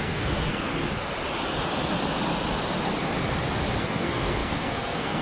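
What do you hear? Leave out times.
Mountain river rushing over boulders in white-water rapids: a steady, even rush of water.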